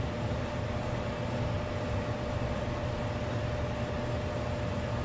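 Steady machine hum and rush of air, with a constant mid-pitched tone over a low drone, running evenly without change.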